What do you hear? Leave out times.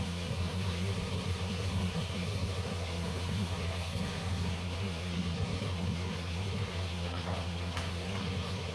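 Steady low hum of a kitchen range-hood fan running over a pot of chicken cooking on the stove.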